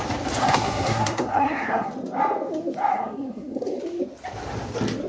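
Domestic pigeons cooing repeatedly, with a brief rush of wing flapping at the start.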